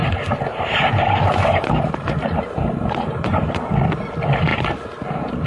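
Two brown bears growling and grunting in rough bursts as they wrestle, with sharp clicks and cracks scattered throughout.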